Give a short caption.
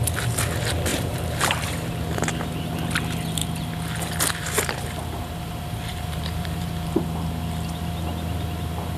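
A steady low engine drone that slowly fades.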